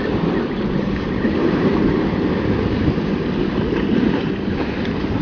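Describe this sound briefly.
Sea surf surging and washing against the rocks below, with wind buffeting the microphone.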